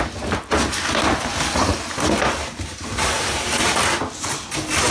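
Brown paper wrapping being torn and pulled off a cardboard box, a run of loud rips and crackles, with the box shifted about as the paper comes away.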